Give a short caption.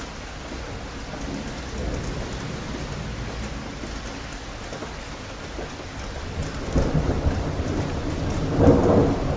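Steady rain falling, with rolling thunder.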